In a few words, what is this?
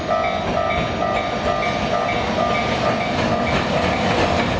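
crossing bell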